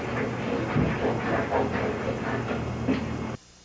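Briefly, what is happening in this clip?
Lower room noise with a steady low hum.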